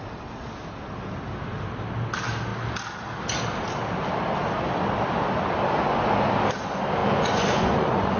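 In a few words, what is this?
traffic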